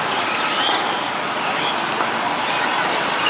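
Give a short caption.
Outdoor woodland ambience.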